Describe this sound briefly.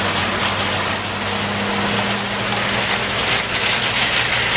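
John Deere 9770 STS combine running steadily while harvesting corn, its engine and threshing machinery making a constant loud noise.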